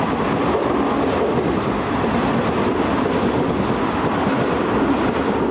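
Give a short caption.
Nankai Railway electric commuter trains passing the station at speed on the elevated quadruple track, their running noise full of wheel clatter.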